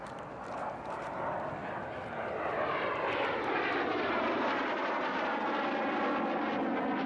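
Kawasaki T-4 jet trainer flying past low and close, its twin turbofan engine noise swelling about two and a half seconds in. As it passes, the pitch sweeps downward.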